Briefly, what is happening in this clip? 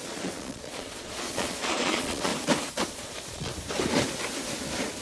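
Snowboard edges scraping and hissing over groomed snow through carved turns, the noise swelling with each turn.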